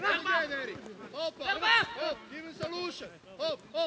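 Men shouting short calls and encouragement during a football passing drill, brief words in quick succession from more than one voice.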